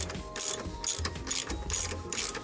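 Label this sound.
ratchet wrench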